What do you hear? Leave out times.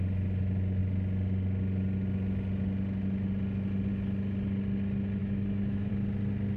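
Škoda Octavia RS's 1.8-litre turbocharged four-cylinder engine droning steadily at a constant pitch while cruising, heard from inside the cabin together with road noise.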